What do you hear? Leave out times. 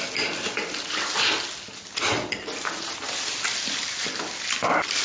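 Close-up eating sounds of a person biting and gnawing stewed lamb meat off a leg bone: irregular smacking and chewing noises, some louder bursts among quieter ones.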